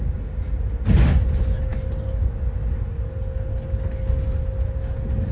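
Inside a moving city bus: steady low engine and road rumble with a constant hum, broken about half a second in by a short, loud rush of noise.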